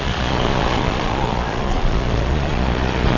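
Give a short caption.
Small motorbike and scooter engines running and revving, their pitch rising and falling one after another.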